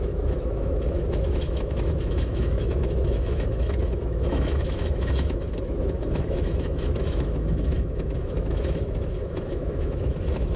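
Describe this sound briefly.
A vehicle driving along a rough dirt and gravel trail, heard from inside the cab: a steady low rumble of engine and tyres, with scattered clicks and rattles from the rough track.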